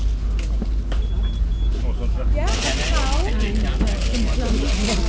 Outdoor Market Voices - Tewkesbury, Gloucestershire, UK
A short glimpse into the market atmosphere of traders and customers. Recorded with a Mix Pre 3 and 2 Beyer lavaliers.
England, United Kingdom, 11 August 2019